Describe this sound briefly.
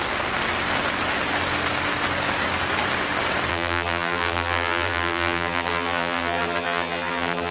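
Steady rain, an even unbroken hiss.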